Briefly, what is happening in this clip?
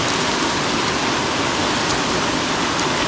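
Steady rushing of flowing water, with a few faint clicks.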